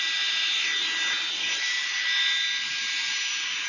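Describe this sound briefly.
Small BLDC turbo jet fan in a PVC-pipe housing running at high speed: a steady high-pitched whine over a rush of air.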